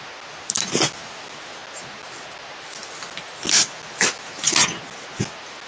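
Cats playing on a wooden floor: a handful of short taps and scuffs as they paw and roll, a pair about half a second in and a quicker cluster around three and a half to five and a half seconds in.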